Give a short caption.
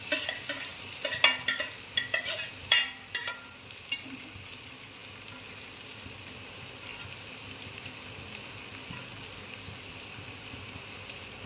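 Sliced onions sizzling as they fry in hot oil in a steel kadhai, a steady hiss.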